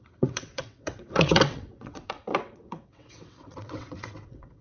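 Small plastic clicks and knocks of SATA connectors being pushed onto a Crucial SSD in its silicone bracket, with hands handling the drive. There is a louder cluster of knocks about one and a half seconds in, and the rest is fainter rustling.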